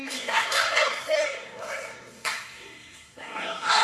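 Voices calling out and laughing, with a single sharp clap or slap about two and a half seconds in.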